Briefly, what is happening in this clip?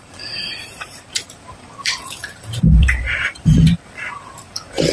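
Close-miked eating sounds.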